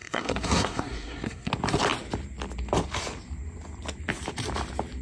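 Hands crumbling and squeezing a crumbly chunk of blue cornstarch mudpie with glitter, giving irregular crunches and crackles, the loudest a little under two seconds in.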